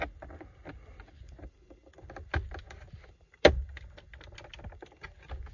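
Plastic centre dash trim panel of a Citroen C1 being levered out with a screwdriver: scattered small clicks and creaks of the clips and trim, with a sharper click about three and a half seconds in, over low handling rumble.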